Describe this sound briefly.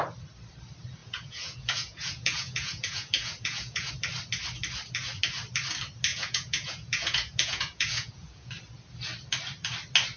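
Knife blade stroked again and again along a fine-grit sharpener.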